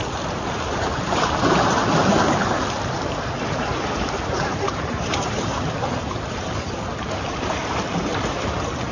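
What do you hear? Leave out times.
Lake water lapping.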